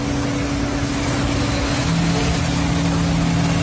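Changfeng CF SC4X4 CNC mortising and tenoning machine running, its row of spindle motors giving a steady hum over a constant hiss of machine noise. A lower steady tone joins about two seconds in.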